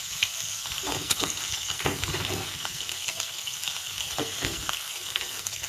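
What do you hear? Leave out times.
Chopped bacon sizzling in a cast-iron frying pan during its final fry, stirred with a metal spoon that scrapes and clinks against the pan now and then.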